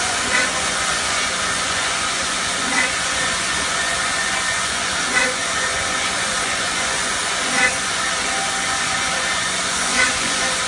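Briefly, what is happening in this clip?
Woodmaster four-head CNC oval mortiser running, its router spindles giving a steady whine over a rush of noise.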